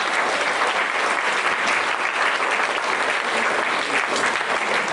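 Audience applauding steadily, many hand claps blending together.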